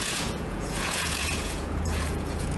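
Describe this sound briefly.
Salted, shredded cabbage being squeezed and rubbed by hand in a stainless steel bowl to soften it: crisp crunching and rustling in repeated strokes.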